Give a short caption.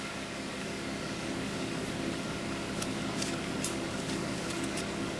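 Vehicle engine running steadily: a low drone with a slight regular pulsing.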